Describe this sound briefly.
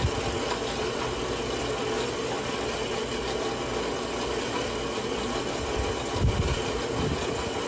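WEN 4x6 horizontal metal-cutting bandsaw running, its blade slowly cutting through a metal workpiece under flood coolant, a steady mechanical hum. A couple of brief knocks break in.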